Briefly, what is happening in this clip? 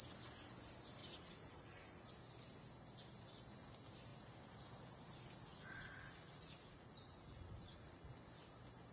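A steady chorus of summer insects: one continuous high-pitched buzz whose pitch steps up or down a few times as the callers change.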